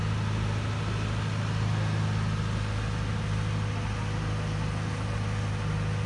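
Inboard engine of a motorized outrigger boat (bangka) running steadily under way: a loud, even drone, with a hiss of water spray and wind over it.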